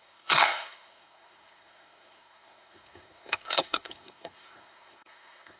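Air rifle shot: one sharp crack about half a second in that dies away quickly, followed about three seconds later by a quick cluster of small mechanical clicks.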